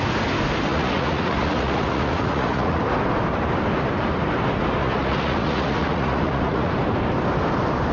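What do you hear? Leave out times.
Surf washing on a beach, with wind buffeting the microphone: a steady, loud rush of noise.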